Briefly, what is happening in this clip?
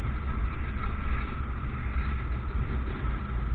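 Riding noise from a moving motorcycle in town traffic: a steady low rumble of engine and road.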